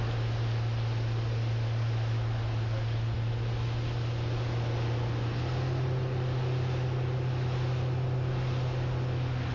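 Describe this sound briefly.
A center-console fishing boat's engine running at steady speed under way, a constant low hum, over the rush of wind and water against the hull.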